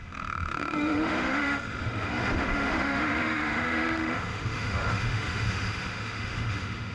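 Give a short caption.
Motocross dirt bike engine heard from the rider's helmet camera, revving up and backing off again and again as the bike is ridden around a dirt track, with wind rush over the microphone.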